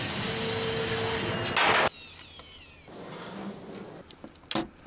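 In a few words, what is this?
keyboard switches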